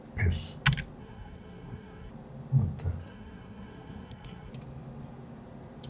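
Computer keyboard and mouse clicking a handful of times, scattered and irregular, over a faint steady hum.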